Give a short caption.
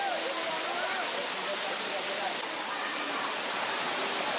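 Steady rush of a waterfall and the stream running over rocks.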